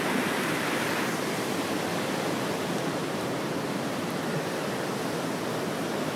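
Steady, even rushing of ocean surf.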